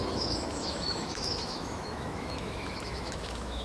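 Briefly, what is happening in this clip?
Birds chirping and twittering in short flurries over steady outdoor background noise, with a couple of faint sharp clicks.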